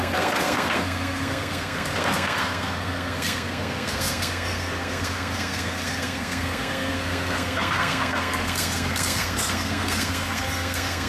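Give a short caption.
Doosan DX235LCR crawler excavator's diesel engine running steadily during demolition, with several crashes of falling masonry and debris.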